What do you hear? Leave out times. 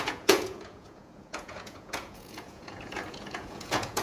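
Hard plastic clicks and knocks as the hinged panels of a toy camper are swung open and unfolded.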